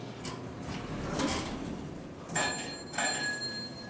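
Elevator doors sliding open, followed by an arrival chime struck twice, each strike leaving a bright bell tone ringing on.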